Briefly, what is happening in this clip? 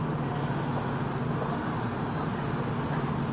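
Rubber-tyred Montreal metro train heard from inside the car as it comes to a stop at a station: a steady rumble with a low hum under it.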